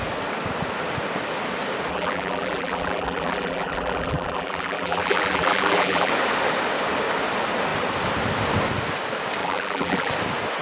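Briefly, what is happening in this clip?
Ocean surf of about 1.5 m breaking and washing.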